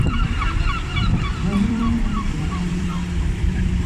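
Busy street traffic with a rapid, evenly spaced high chirping, about five chirps a second, that fades out past the middle. An engine hum comes in about halfway through.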